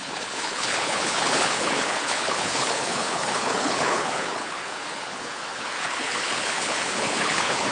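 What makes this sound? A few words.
ocean waves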